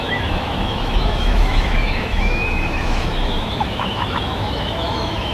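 Small birds chirping in the background, a running mix of short high calls, over a steady low hum, with a few soft clicks about three and a half seconds in.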